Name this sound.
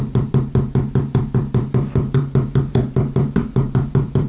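riveting hammer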